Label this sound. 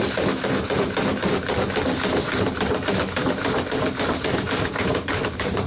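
dog scratching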